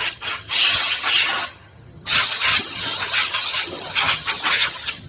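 Compressed-air blow gun blasting air over a bicycle chain and derailleur to blow off freshly sprayed lubricant. It goes in a few short blasts, then after a brief pause one long blast of about three seconds.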